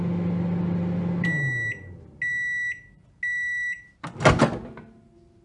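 Microwave oven finishing its cycle: the steady hum of it running winds down about one and a half seconds in, then it gives three high beeps about a second apart, each about half a second long, followed by a brief double clatter of sharp clacks.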